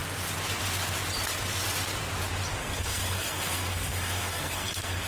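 Rustling of green bean vine leaves as pods are picked by hand, with two short sharp clicks, one about one and a half seconds in and one near the end.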